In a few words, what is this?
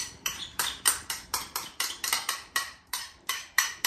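spoon and bowl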